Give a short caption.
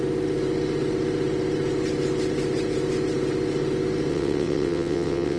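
A steady low droning hum at an even level, unchanging throughout.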